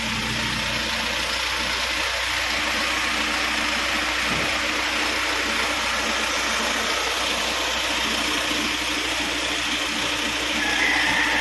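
A heavy truck's diesel engine idling steadily, with a brief higher-pitched hiss about ten and a half seconds in.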